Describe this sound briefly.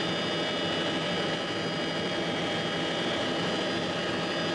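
Helicopter in flight heard from inside the cabin: a loud, steady drone of engine and rotor, with several high whining tones held level throughout.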